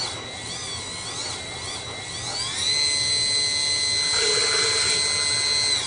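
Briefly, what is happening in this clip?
Small electric smoke-oil pump whining as it pumps test fluid, its speed varied from the radio throttle.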